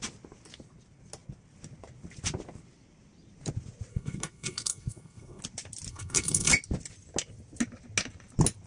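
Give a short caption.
Metal hand tools clicking and clinking against engine parts while bolts and connectors are worked loose, in scattered short strokes.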